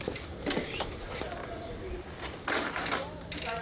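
Trek mountain bike's rear freehub ratcheting in quick ticks as the rear wheel turns, with knocks and rattles from the bike being handled and a louder scrape a little after halfway.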